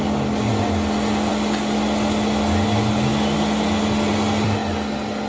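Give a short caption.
Tormach PCNC 1100 CNC mill profile-cutting a 6061 aluminium part under flood coolant. The spindle runs at a steady pitch while low tones rise and fall as the cut moves around the profile.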